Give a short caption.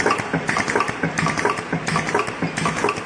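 Automatic paper-tag hole-punching machine running.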